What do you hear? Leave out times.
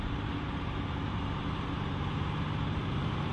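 MAN TGS 33.510 6x4 truck's diesel engine running hard under full load while dragging a pulling sled.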